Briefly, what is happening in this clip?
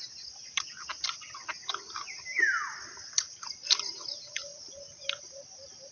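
Steady high-pitched insect drone over a rural background.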